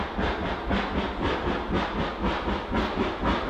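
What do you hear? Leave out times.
BR Standard Class 5 4-6-0 No. 73129, with Caprotti valve gear, approaching under steam with a loud, crisp exhaust bark in rapid, even beats.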